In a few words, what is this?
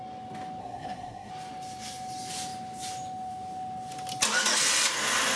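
car engine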